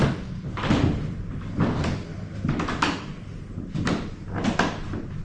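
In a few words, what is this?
footsteps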